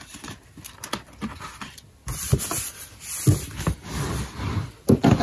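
Paper being pressed and smoothed down onto a freshly glued book page: faint rustling and handling, then a few sharp taps about five seconds in.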